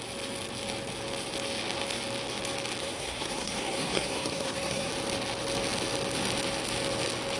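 Stick-welding arc of a 7018 electrode burning steadily as a bead is run on steel plate: a continuous crackling, frying sizzle over a steady faint hum, slowly growing a little louder.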